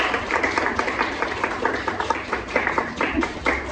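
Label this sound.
audience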